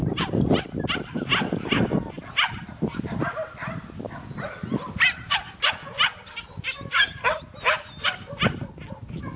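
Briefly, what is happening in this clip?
A dog barking and yipping in quick, repeated runs throughout.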